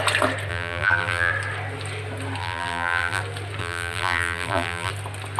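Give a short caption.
A metal spoon stirring gram flour and water into a batter in a bowl: soft wet squishing with scattered clicks of the spoon against the bowl.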